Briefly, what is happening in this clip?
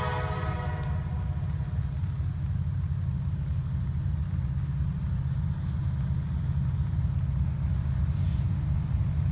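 Diesel freight locomotive approaching with a steady low rumble and blowing its multi-chime air horn.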